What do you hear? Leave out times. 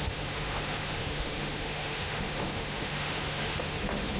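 Felt whiteboard eraser wiped across a whiteboard in repeated rubbing strokes, clearing the marker writing.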